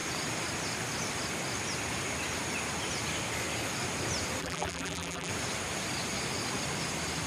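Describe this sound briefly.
Steady high-pitched drone of insects, crickets among them, over a faint outdoor hiss.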